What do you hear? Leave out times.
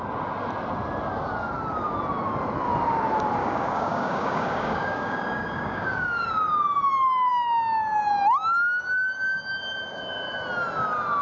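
Ambulance siren on a code 3 run.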